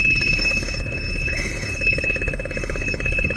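An alarm sounding without a break: a steady high-pitched tone over a fast, even rattling pulse.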